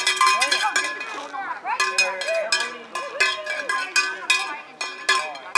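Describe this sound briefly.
A metal hand bell, cowbell-like, shaken fast in several ringing bursts, with people talking in between.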